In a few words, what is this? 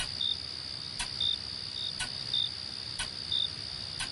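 clock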